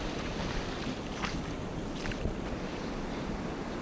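Wind buffeting the microphone over the steady wash of the incoming sea on the rocky shore, with a few faint knocks.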